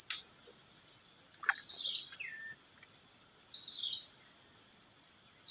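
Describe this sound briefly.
A steady high-pitched insect chorus, crickets or cicadas.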